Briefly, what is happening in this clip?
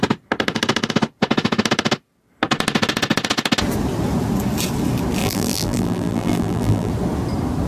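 Claw hammer.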